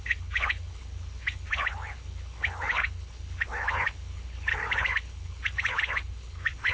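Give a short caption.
Common quail calling again and again: quick runs of short, sharp, high notes mixed with broader, lower, hoarser notes, over a faint steady low hum.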